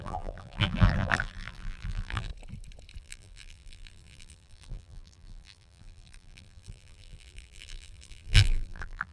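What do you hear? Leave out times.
Muffled underwater water noise and bubbling picked up through an underwater camera housing, changing abruptly where clips are spliced, with a few sharp clicks.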